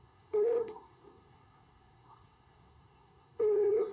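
Ringing tone of an outgoing phone call that has not yet been answered, heard through the phone's speaker: a short steady buzz about half a second in, then the first of a double buzz near the end, in the British double-ring pattern.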